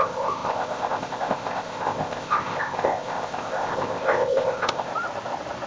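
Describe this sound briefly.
Two-week-old whippet puppies squeaking and whimpering: many short, high squeaks scattered throughout.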